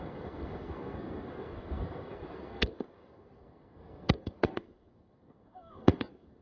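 Consumer 5-inch canister firework shell: a single sharp thump about two and a half seconds in as the lift charge fires it from the mortar tube, then a quick cluster of sharp bangs and one more loud bang about three seconds later. Wind noise on the microphone comes before them and returns near the end.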